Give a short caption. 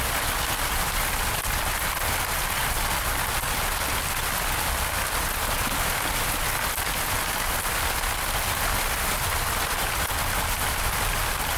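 Steady rain falling on several kinds of surfaces, with scattered sharp drop ticks.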